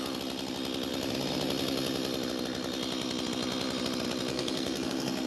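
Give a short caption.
Stihl two-stroke chainsaw running: it idles steadily between bursts of quick throttle blips.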